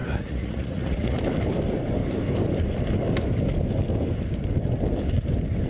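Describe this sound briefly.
Mountain bike descending a dirt trail: wind rushing over the on-board camera's microphone and the tyres rumbling on dirt, with a few sharp knocks as the bike hits bumps.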